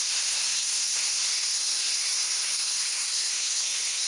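Compressed air escaping from the air compressor's tank in a steady hiss that slowly drops in level as the pressure bleeds off.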